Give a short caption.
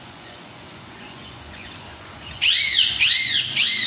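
Budgerigar chirping in quick runs of short, high chirps, each rising and falling. There are three bursts.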